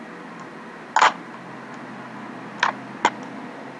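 A few faint computer mouse clicks in near silence: one about a second in, two close together near the end, and one more at the close.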